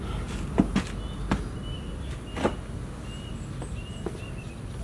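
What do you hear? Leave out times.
Rubber boots knocking and scuffing on a concrete floor as they are pulled on and stood up in: a handful of separate sharp knocks.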